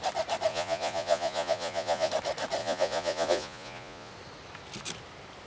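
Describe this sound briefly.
The wood-saw blade of a Victorinox Huntsman Swiss Army knife cutting a dry branch with quick, even back-and-forth strokes.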